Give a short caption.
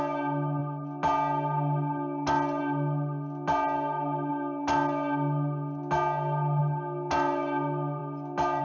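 Large church bell, the bell 'Maria', swinging as it is rung by hand with a rope.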